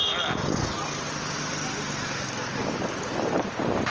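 Street ambience: a steady wash of road traffic as cars and motorcycles move along the road, with indistinct voices underneath.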